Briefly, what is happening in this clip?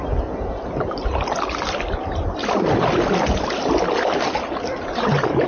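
Double-bladed kayak paddle strokes.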